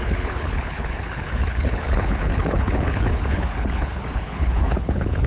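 Road and wind noise of a moving car: a steady low rumble with wind buffeting the microphone.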